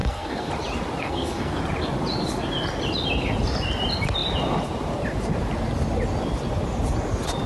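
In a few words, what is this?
birds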